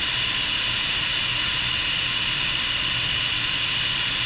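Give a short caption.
Bell 430 helicopter's twin turboshaft engines and rotor running steadily: a high turbine whine over a low hum and a hiss of rushing air.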